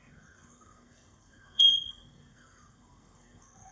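A single short, high-pitched chirp about two seconds in, ringing briefly before it fades, in an otherwise quiet room.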